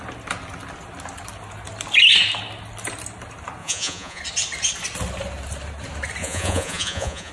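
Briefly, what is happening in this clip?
A flock of budgerigars chirping softly.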